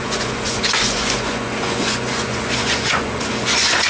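Handling sounds at a desk: a sharp tap about a second in, a fainter one near three seconds, and a short papery rustle near the end, over a steady low electrical hum.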